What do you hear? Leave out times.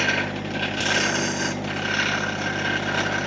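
Massey Ferguson GC1725 compact tractor's diesel engine running steadily while its backhoe digs. The bucket scrapes through soil and gravel in several short rasping bursts.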